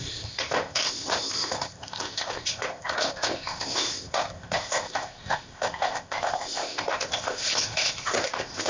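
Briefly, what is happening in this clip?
A screwdriver backing out the screws on the plastic back cover of a portable radio cassette recorder: irregular small clicks and scrapes as the tip works in the screw heads and knocks against the casing.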